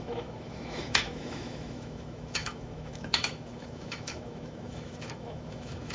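A handful of faint, sharp metal clicks and taps, spaced a second or so apart, as an aluminium bike-rack strut is handled and fitted against the bicycle frame.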